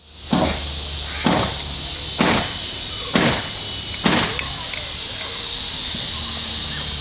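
Five heavy blows of a hand tool, evenly spaced about a second apart, each ringing briefly, stopping about four and a half seconds in.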